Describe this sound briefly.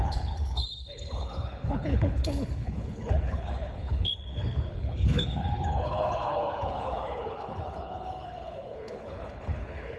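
A basketball bouncing on a wooden court during play, with players' voices calling out, echoing in a large sports hall.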